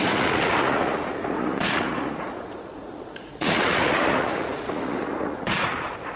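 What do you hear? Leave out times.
A 9-shot consumer firework cake with 60 g canister-style shells, firing in sequence.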